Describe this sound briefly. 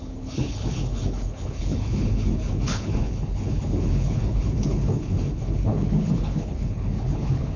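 Docklands Light Railway train pulling out of a station, heard from inside the carriage: a low rumble that grows louder as it gathers speed.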